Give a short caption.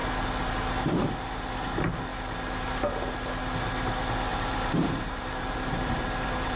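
Concrete pump truck's diesel engine running at a steady speed.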